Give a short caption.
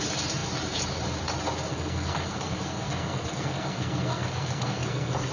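Semolina chilla batter sizzling steadily on a hot griddle as it fries.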